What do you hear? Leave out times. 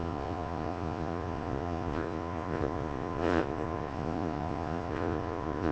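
Drill press running with a Forstner bit boring into a block of wood: a steady motor hum over a rough cutting noise.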